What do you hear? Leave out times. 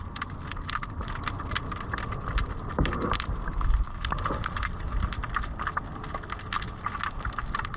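Underwater sound through a submerged action camera's housing: a muffled low rumble of moving water with a dense scatter of sharp clicks and crackles, the rumble swelling louder later on.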